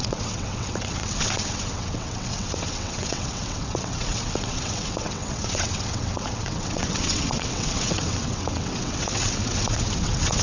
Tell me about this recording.
The wind in the arbours, in a very quiet park.